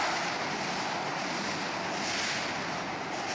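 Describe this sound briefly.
A Nippon Sharyo light rail train running through an underground station tunnel: a loud, steady rumble with a low motor hum.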